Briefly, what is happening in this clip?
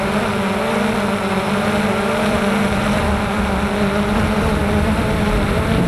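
Electric motor and propeller of a radio-controlled aircraft running steadily, a buzzing hum heard from its onboard camera.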